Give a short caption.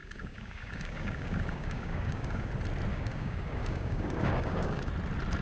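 Wind buffeting the camera microphone and mountain bike tyres running over a dirt trail at speed, a steady loud rumble.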